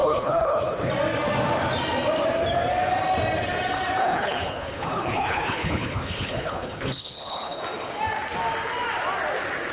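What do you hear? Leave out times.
Basketball game in a gym: the ball dribbling on the hardwood court, with indistinct shouting and chatter from players and spectators echoing in the large hall.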